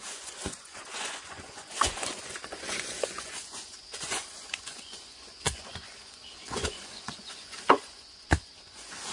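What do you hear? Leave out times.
Hand digging tool striking into soil and dry bamboo leaves to dig out bamboo shoots, in irregular strikes with leaf rustling between. A steady high insect drone goes on behind it.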